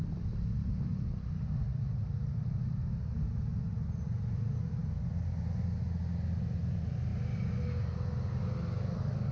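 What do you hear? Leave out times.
Motor scooter engine running steadily at low speed, a continuous low drone with a haze of road noise from wet pavement.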